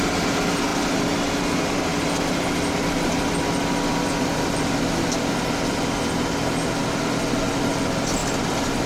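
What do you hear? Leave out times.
Scania DSC9 straight-six diesel engine of a 2001 Scania OmniCity articulated city bus running.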